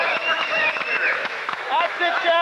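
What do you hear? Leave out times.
Many people's voices in a gymnasium, talking and calling out over one another without a break, with a few short high steady tones standing out above them.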